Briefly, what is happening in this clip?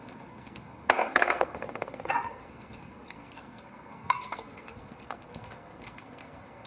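Iron fire shovel and tongs clinking and scraping against cast-iron Dutch ovens and the brick hearth as hot coals are shoveled onto the oven lids.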